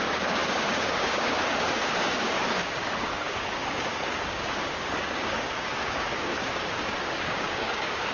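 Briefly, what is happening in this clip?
Shallow mountain stream rushing over rocks in a steady, loud flow of water.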